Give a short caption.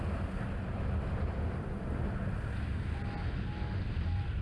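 Airflow of paraglider flight buffeting the microphone as a steady heavy wind rush.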